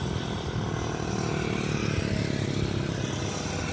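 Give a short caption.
Road traffic going by.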